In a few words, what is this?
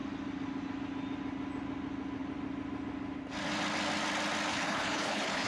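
truck engine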